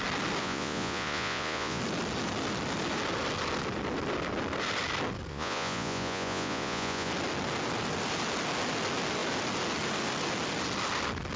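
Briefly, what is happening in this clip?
Loud, steady freefall wind rushing over a skydiver's helmet-camera microphone.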